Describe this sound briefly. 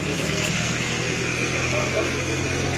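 A motor vehicle's engine idling with a steady low hum, with voices in the background.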